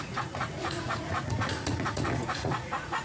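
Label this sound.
hammer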